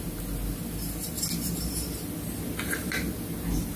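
Small plastic toy pieces being handled: a few faint, light plastic clicks, two close together about three seconds in and another near the end.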